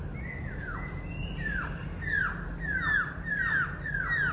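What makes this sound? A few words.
bird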